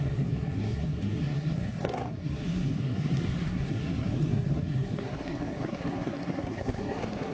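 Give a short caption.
A car driving: steady engine hum and road noise from inside the cabin.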